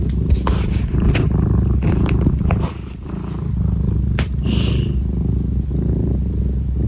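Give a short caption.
Scottish Fold cat purring steadily, a continuous pulsing low rumble, as she is stroked: the contented purr of an affectionate cat.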